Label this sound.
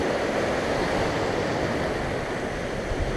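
ocean waves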